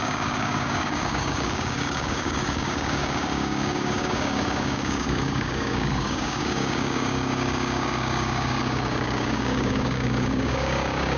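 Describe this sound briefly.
Reciprocating saw (sawzall) cutting through dead fallen tree branches.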